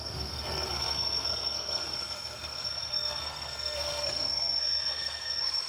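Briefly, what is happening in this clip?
A woodshop power tool running loudly.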